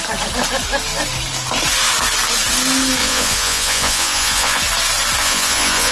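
Pieces of meat sizzling and frying in a metal pan over a wood fire, stirred with a ladle that clicks against the pan. The sizzle gets louder about one and a half seconds in.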